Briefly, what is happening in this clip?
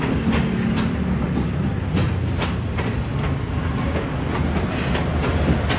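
Express passenger train rolling slowly into a station platform, its coaches' wheels clicking over rail joints under a continuous low rumble.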